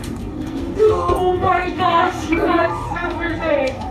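Indoor chatter: people talking, starting about a second in after a quieter first second.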